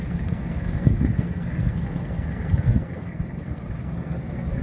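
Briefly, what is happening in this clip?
Toyota Qualis 2.4-litre four-cylinder diesel engine running at low revs as the vehicle reverses slowly toward the listener.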